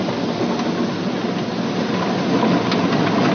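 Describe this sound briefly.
Automatic car wash running around a car, heard from inside the cabin: a steady rushing noise that grows slightly louder.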